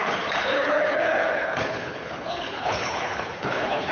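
Dodgeballs bouncing and thudding on a wooden gym floor, a few sharp strikes, with players calling out, echoing in a large sports hall.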